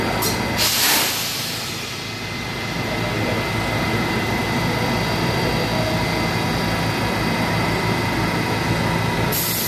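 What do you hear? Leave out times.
Subway train standing at a station platform after arriving, its equipment running with a steady hum and whine.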